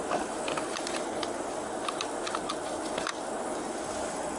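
Scattered light clicks and taps of items being handled on a car's hood, over the steady hum of idling vehicles. The loudest click comes about three seconds in.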